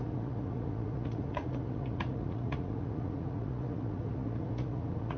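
Computer keyboard keys clicking irregularly, a cluster of faint key presses in the first three seconds and a few more near the end, over a steady low hum.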